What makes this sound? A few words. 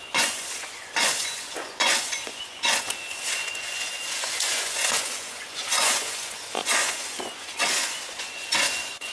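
garden tool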